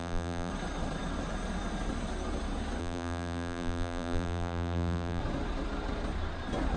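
Hyundai truck's diesel engine running steadily, driving the hydraulics of its truck-mounted crane as it hoists a mini excavator. There is a sharp click or knock near the end.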